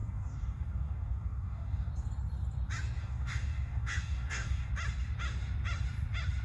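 A bird calling in a quick, even series of about ten short calls, roughly two a second, starting a little past two and a half seconds in, over a steady low rumble.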